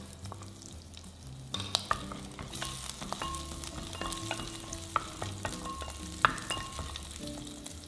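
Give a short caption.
Dried shrimp sizzling in hot oil in a clay pot, with clicks and scrapes of a wooden spatula stirring against the pot and a few louder knocks.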